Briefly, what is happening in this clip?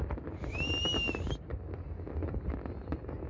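A large fireworks display: dense, continuous popping and crackling bangs over a low rumble.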